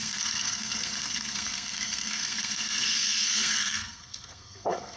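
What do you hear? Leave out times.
Dry whole grain, red sorghum, poured in a steady stream.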